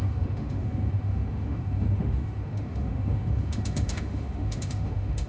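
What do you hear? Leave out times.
Cabin noise of a JR Joban Line limited express Hitachi (E657 series electric train) under way: a steady low rumble of wheels on rail.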